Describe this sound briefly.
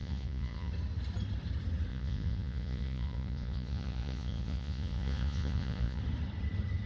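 Double-stack intermodal freight train of container well cars rolling past, a steady low rumble of steel wheels on rail.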